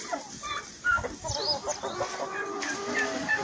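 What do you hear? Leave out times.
A flock of young chickens clucking.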